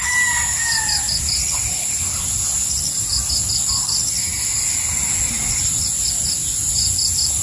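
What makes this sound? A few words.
rooster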